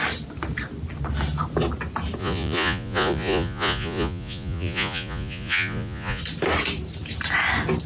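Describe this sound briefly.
Close-miked eating: irregular wet chewing and crunching clicks, a few much louder than the rest, with occasional taps of utensils on a plate.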